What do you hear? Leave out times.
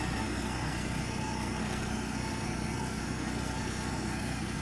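Walk-behind power reaper's small air-cooled diesel engine running steadily under load while its cutter bar cuts tall crop stalks.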